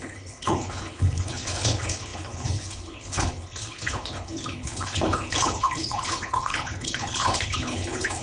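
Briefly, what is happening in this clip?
Asian small-clawed otter splashing and paddling in shallow water in a bathtub: irregular splashes and sloshing against the tub's sides.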